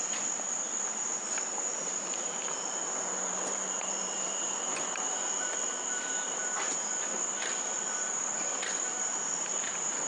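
Crickets trilling in a steady high-pitched drone, with a few faint clicks around the middle.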